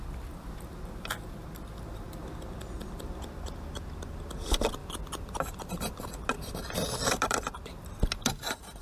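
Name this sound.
fish handling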